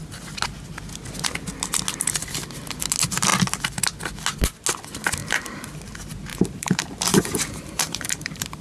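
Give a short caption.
Fingers picking and scratching at the clear plastic wrap sealed over a plastic blind-pot toy container, giving irregular crinkles and small clicks.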